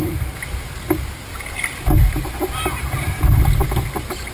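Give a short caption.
Water lapping and splashing against a kayak's hull as it moves across a lake, over a low rumble.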